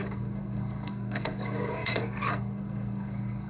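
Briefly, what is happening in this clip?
Metal spoon stirring and scraping in a small nonstick saucepan of thickening ragi flour and water.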